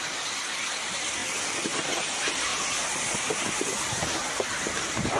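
Snowboard sliding and scraping on snow as the rider gets off a chairlift, over a steady rushing hiss. Scattered knocks and scrapes grow louder over the last two seconds.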